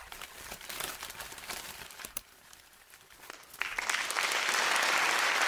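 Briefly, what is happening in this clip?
Scattered crackling clicks.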